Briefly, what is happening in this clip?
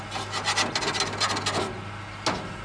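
Gloved hands scraping, rubbing and knocking against the metal parts of a forage harvester while clearing packed grass.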